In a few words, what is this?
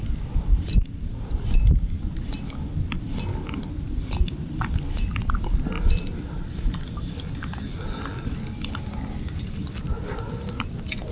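wind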